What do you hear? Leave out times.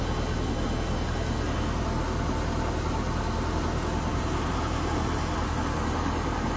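Volvo Penta 7.4 Gi big-block V8 marine engine idling steadily and quietly.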